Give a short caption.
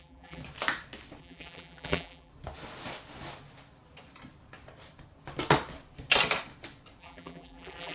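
Shrink-wrap being cut and stripped off a metal Upper Deck The Cup hockey card tin: plastic crinkling and tearing with many irregular sharp clicks and knocks as the tin is handled and its lid opened.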